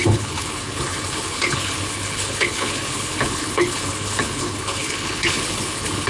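Chicken pieces sizzling in oil in a stone-coated pot while a wooden spatula turns them, knocking and scraping against the pot about ten times.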